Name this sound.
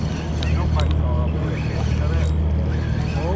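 fishing reel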